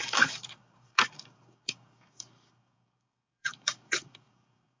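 A short breath, then several small sharp clicks at uneven intervals over the next few seconds.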